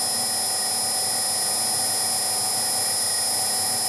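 Bench mill-drill running steadily with a small drill bit in its spindle, its motor and drive giving an even whine with several high steady tones.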